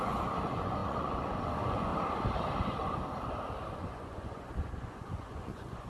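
City tram running along its rails, a steady rumble that slowly fades away over the second half.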